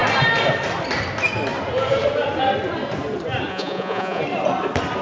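Handball play in a sports hall: players' voices calling out over repeated sharp knocks of a handball bouncing on the court floor, echoing in the hall.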